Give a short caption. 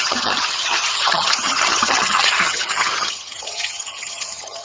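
Water gushing out of a garden hose fed by a 12-volt bilge pump, splashing onto wet rock and gravel.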